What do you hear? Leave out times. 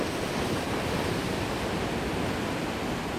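Ocean surf.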